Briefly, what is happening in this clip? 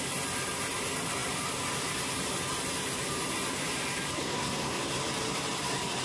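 Band sawmill cutting lengthwise through a wet teak log: a steady, loud saw-and-motor noise with a strong hiss.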